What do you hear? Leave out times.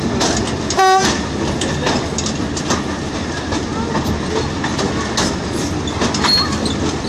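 Diesel locomotive 040-DA-073 under way, with steady running noise and clicks from the wheels over the track.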